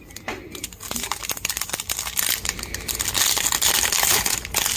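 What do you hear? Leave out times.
Cellophane wrapper of a baseball card cello pack being torn open and crinkled.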